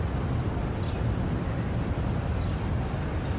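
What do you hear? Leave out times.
Steady outdoor rushing noise, heavy in the low end.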